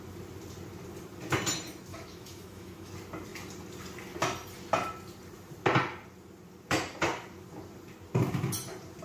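Dishes and cookware being washed by hand in a kitchen sink: about eight separate clanks and clinks of pots, plates and utensils knocking together, over a steady low hum.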